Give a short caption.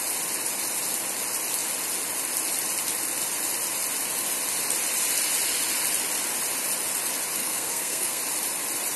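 Heavy typhoon rain pouring steadily onto the street and pavement.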